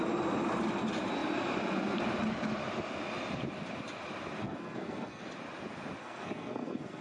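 Electric tram running along its rails and moving away; its rumble and motor hum fade gradually. The sound cuts off abruptly at the very end.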